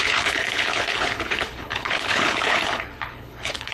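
Plastic snack packets crinkling as they are handled and set into a woven basket, in two long bursts with a short click near the end.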